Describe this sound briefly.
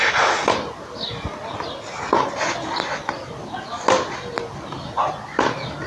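Tennis ball struck back and forth in a baseline rally on a clay court.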